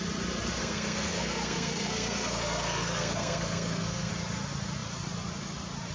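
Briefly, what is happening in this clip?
A motor vehicle passing by.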